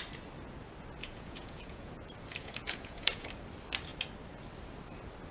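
Several small, sharp clicks and taps from hands handling a pen over a sheet of paper, scattered irregularly and the sharpest about a third of half a second in, over a steady low background rumble.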